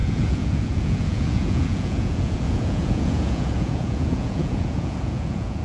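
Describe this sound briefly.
Heavy ocean surf breaking and washing up a sand beach, with strong wind rumbling on the microphone.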